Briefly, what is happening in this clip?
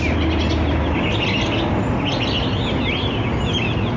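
Many small songbirds chirping and calling at once, short high notes packed close together, over a steady low background hum.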